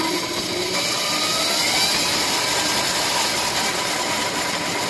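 Homemade e-bike's brushed DC motor, overvolted from 24 to 36 volts, running and spinning the front wheel through its chain drive: a steady motor whine with chain and sprocket whir, with faint tones rising in pitch in the first couple of seconds. It cuts off abruptly near the end.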